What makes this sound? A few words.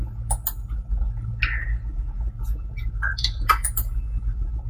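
computer mouse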